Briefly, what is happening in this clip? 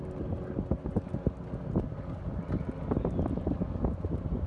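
Golf cart driving along a paved road: a steady motor hum, with wind buffeting the microphone.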